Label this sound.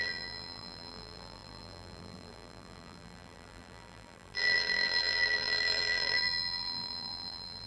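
telephone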